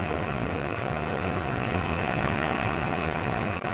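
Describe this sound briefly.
Steady background noise from an open microphone: an even hiss with a faint thin hum and no distinct events.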